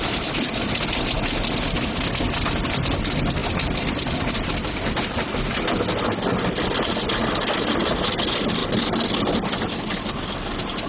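Automatic car wash heard from inside the car's cabin: a steady rush of water spray with many small patters and knocks against the body and windows, easing slightly near the end.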